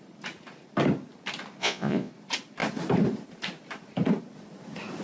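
A door banging and rattling over and over as a cat repeatedly leaps at it: about a dozen irregular knocks and thuds, heaviest in the middle.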